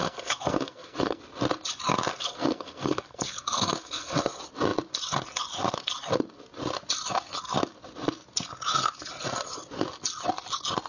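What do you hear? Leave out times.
Hard chunks of frosty white ice being bitten and chewed close to the microphone.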